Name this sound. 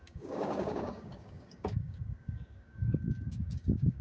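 dove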